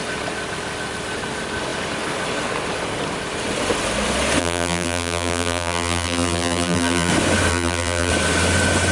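Ford Ranger pickup driving through a shallow river crossing, over the steady rush of flowing water. About halfway through, the engine note grows louder and steadier as the truck pushes through the water and climbs out onto the gravel.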